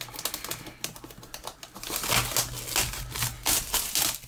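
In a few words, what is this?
shrink wrap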